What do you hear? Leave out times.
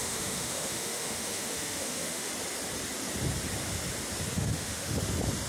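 Flooded waterfall and rapids: muddy water pouring over rock in a steady, loud rush.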